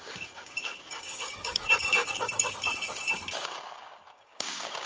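Labrador retriever panting hard close by, with scattered clicks and rustling of movement.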